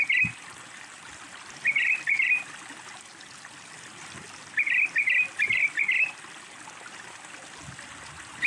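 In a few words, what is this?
bulbul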